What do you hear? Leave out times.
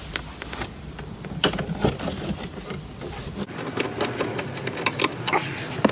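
Scattered light clicks and taps from hands and a small tool working plastic dashboard trim and clips.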